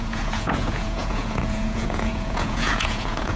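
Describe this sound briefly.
Page of a picture book being turned by hand.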